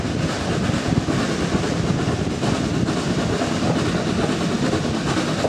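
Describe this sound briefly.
Steady running noise of a steam-hauled heritage train carriage rolling along the track: wheels rumbling and clattering on the rails, heard from the carriage window.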